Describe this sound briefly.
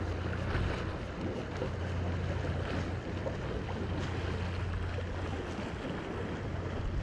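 Rain shower over the sea and surf washing on jetty rocks, with wind buffeting the microphone and faint scattered ticks.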